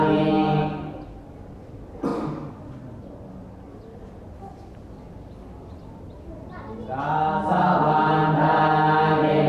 Luang Prabang, Wat Mai, Ceremony
End of ceremony
Luang Prabang, Laos